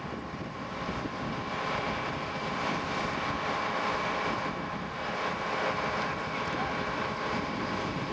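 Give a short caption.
Engines and machinery of a rail-lifting work train running steadily, with steady whining tones over the engine noise.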